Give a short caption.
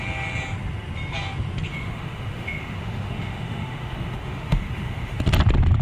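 Model train running on its track, its wheels giving a steady low rumble, with short high dings repeating now and then.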